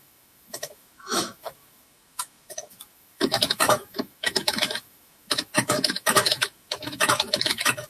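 Typing on a computer keyboard: a few scattered key clicks, then runs of rapid keystrokes from about halfway through.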